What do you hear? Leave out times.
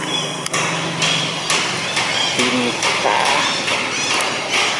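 Outdoor ambience with many irregular soft clicks and ticks and faint voices in the background.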